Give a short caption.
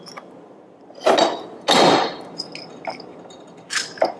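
Hand-operated pin-back button press: its steel dies clunk and click as they are swung round and seated and the press is worked, about a dozen separate metallic knocks with a brief ring.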